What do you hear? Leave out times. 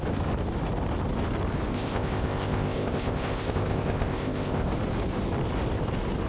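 Steady wind rushing over the microphone outside a passenger train running at high speed, over the low rumble of the train on the track.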